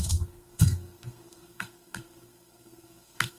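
Typing on a computer keyboard: a quick run of keystrokes near the start, then a few scattered single key clicks.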